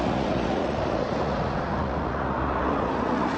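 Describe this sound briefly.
Trucks and vans passing one after another on a wet road, engine rumble and tyre hiss swelling and fading as they go by, with two loud passes.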